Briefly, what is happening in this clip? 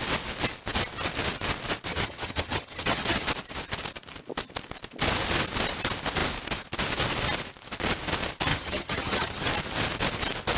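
Dry teak leaves crackling and rustling as they are scooped up by hand and pushed into a woven basket.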